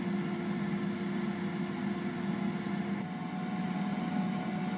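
CHEFREE AFG01 grill and air fryer running in Air Fry mode while preheating, its fan giving a steady whir and hum. The pitch of the hum shifts slightly about three seconds in.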